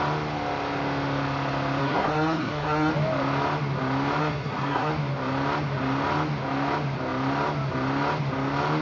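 Car engine held at high revs during a burnout, its pitch wavering up and down about twice a second as the drive wheels spin in a cloud of tyre smoke.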